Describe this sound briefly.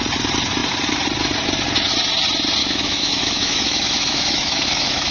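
Homemade engine-driven sliding-table circular saw running steadily while its blade rips a teak beam.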